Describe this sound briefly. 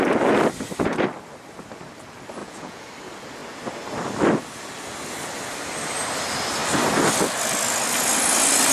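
MAN Lion's City city bus driving slowly toward the microphone and past it.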